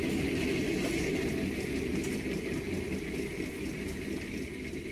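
A steady rushing noise, like a running appliance, that starts suddenly just after the beginning and holds level.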